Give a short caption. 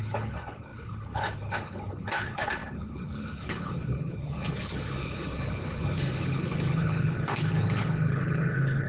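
Scattered clicks and light metallic knocks from hand tools and parts being handled in and around a sheet-metal electrical enclosure.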